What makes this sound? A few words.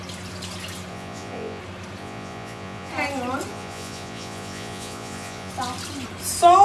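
child voice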